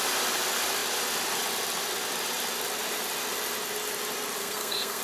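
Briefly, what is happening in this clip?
Yanmar ER470 crawler combine harvester running under load as it cuts rice: a steady, dense engine-and-machinery din.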